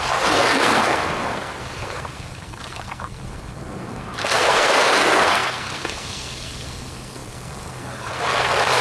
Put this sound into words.
Soft Wave for relaxation - Japan Setouchi
Listen to this relaxing waves from the small town of Ushimado by the Seto Inland Sea Japan.
relaxation, wave, meditative, relax, meditation, relaxing